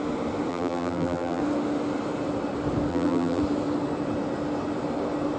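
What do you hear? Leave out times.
Stationary Class 360 electric multiple unit humming steadily: one constant low tone from its onboard equipment over a faint background hiss.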